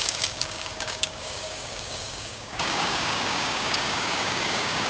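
Dry leaf litter crackling and rustling under a person as he settles down, the crackles thinning out. About three seconds in, the sound changes abruptly to a steady, even hiss of outdoor background noise.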